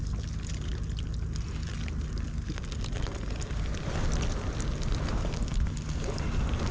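Wind rumbling on the microphone, with faint water trickling and dripping in a mesh whitebait net; the sound grows a little louder from about four seconds in.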